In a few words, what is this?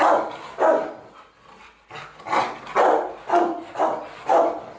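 dog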